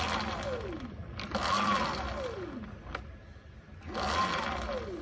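Talaria Sting's electric motor spinning the rear wheel and chain off the ground on an unbranded 72 V sine-wave controller: a motor whine with chain whir that surges three times, each time rising and then falling away in pitch as the wheel coasts down. It is running on a hand-picked phase-wire combination that the owner suspects was not the right one.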